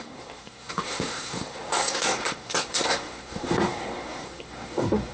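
A run of irregular knocks and clatters, loudest about two seconds in and again near four seconds in, with a softer one near the end.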